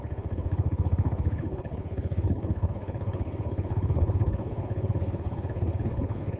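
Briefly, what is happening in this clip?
Engine and tyre noise of a vehicle driving steadily along a paved road.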